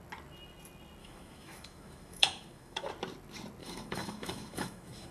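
Light plastic clicks and knocks as a personal blender's blade lid is fitted and screwed onto its cup, after one sharper knock about two and a half seconds in.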